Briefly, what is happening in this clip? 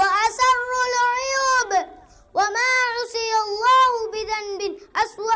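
A young boy declaiming an Arabic speech into a microphone in a high, chant-like voice.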